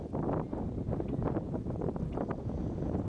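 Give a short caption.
Wind buffeting the microphone in strong, uneven gusts, loud and low-pitched throughout.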